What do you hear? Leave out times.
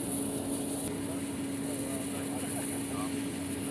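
A C-17 Globemaster III's jet engines running on the ground, heard from inside its open cargo hold as a steady rushing noise with a constant hum.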